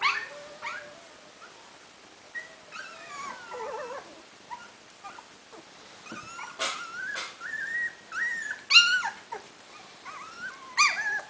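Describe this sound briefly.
Three-week-old standard schnauzer puppies whimpering and squeaking in short high calls that rise and fall in pitch, coming in scattered patches with quieter gaps between.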